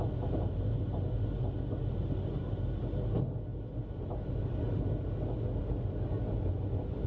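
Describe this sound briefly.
High-speed electric multiple-unit train running at speed, heard inside the passenger car as a steady, loud running noise.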